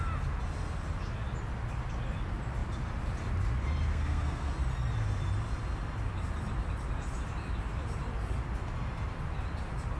berlin wall of sound-ex-deathstrip, freiheit gartenkolonie. j.dickens 020909